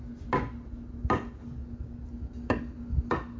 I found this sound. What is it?
Sound effects > Objects / House appliances
WOODImpt-Samsung Galaxy Smartphone, CU Board Hits Nicholas Judy TDC
Wooden board hits.